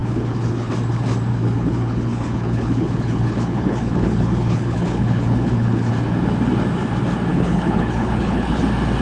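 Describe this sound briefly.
Diesel multiple-unit trains, CrossCountry Voyagers, running slowly through the station with a steady low diesel engine drone and rail noise.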